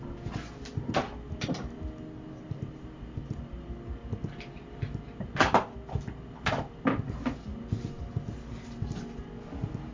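Irregular clicks and a few sharper knocks from hands working at a computer desk, over a faint low hum. The loudest knock comes about five and a half seconds in.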